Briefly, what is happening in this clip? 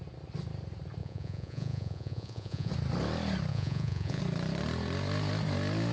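Off-road dirt bike engines revving hard through deep mud, the pitch rising and falling again and again with the throttle as the riders fight for grip.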